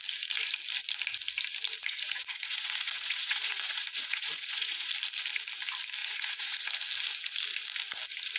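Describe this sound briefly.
Chopped garlic frying in hot refined oil in a kadai: a steady sizzling hiss with many small crackling pops.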